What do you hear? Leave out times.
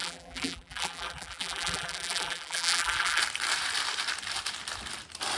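Baking parchment paper crinkling and rustling as it is folded and pressed around a whole chicken.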